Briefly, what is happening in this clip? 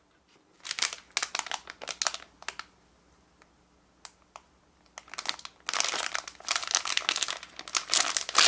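Plastic wrapper of a packaged dorayaki crinkling as it is handled and torn open.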